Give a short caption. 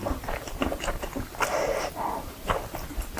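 Close-miked chewing and wet mouth sounds of a person eating cheesy spicy cream fried rice.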